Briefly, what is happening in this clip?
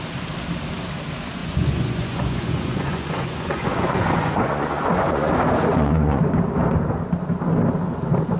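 Close thunder rolling over steady rain, with two long rumbles.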